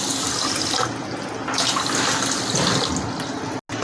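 Water poured from a plastic measuring cup into a steel pan of sugar: a faint trickle and splash.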